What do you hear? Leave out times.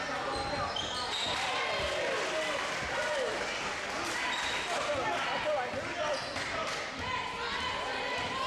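Live girls' basketball game in a reverberant gymnasium: the ball bouncing on the hardwood court and sneakers squeaking.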